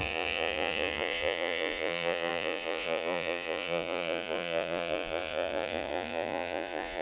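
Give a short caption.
Garden-scale model train, a small steam-outline locomotive hauling coaches along outdoor track.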